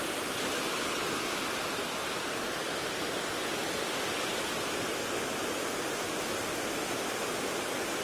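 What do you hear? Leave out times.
Water pouring down a sloping stone weir on a small stream.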